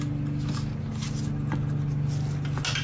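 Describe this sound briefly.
Light metallic clicks and taps from a GM TH350 valve body being handled and seated on the transmission case.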